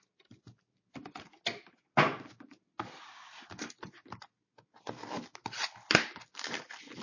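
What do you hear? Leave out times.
Foil trading-card packs being torn open and their wrappers crinkled, with the cards and the cardboard box handled in between.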